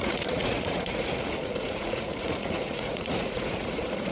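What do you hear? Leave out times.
Cyclocross bike ridden fast over a grass course.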